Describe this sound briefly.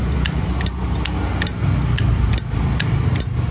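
Zippo lighter's hinged lid flicked open and snapped shut again and again.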